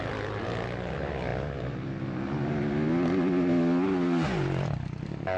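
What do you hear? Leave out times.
Motocross bikes racing past, their engines revving up and dropping back again and again as riders accelerate and back off.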